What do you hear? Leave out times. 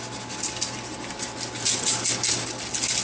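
Dry Italian seasoning packet being opened and shaken out over fish fillets in a foil-lined baking sheet: scattered crisp clicks and rustles with a few sharper snaps.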